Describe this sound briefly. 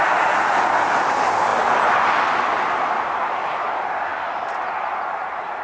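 Road traffic passing.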